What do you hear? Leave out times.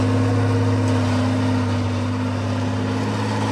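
Tatra 813 8x8 trial truck's diesel engine labouring under load on a steep climb.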